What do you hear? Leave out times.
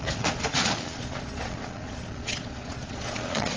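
Heavy demolition machine engine running steadily under irregular cracks, clanks and crunches of roof debris being torn and dropped.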